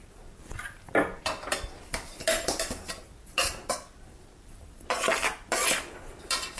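Steel kitchenware clanking as a metal flour sieve and steel bowls are knocked and set down: about six separate clinks and clanks, a few ringing briefly.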